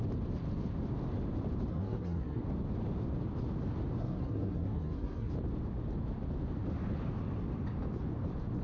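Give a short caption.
Steady low rumble of a car driving, the tyre and engine noise of a moving vehicle.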